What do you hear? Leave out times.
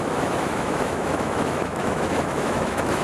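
Steady roar of wind buffeting the microphone of a camera on a motorcycle riding at road speed in stormy weather, with no distinct engine note standing out.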